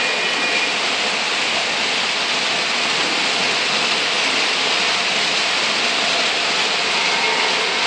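O gauge model trains rolling on three-rail track: a loud, steady rolling noise of metal wheels on the rails and the motors driving them, with no breaks or separate knocks.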